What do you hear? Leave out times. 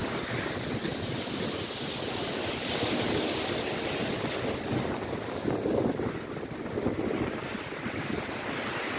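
Lake Erie waves breaking and washing along the shore in a steady rush that swells and eases, with wind buffeting the microphone.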